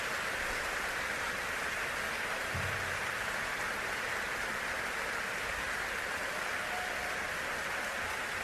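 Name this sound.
hiss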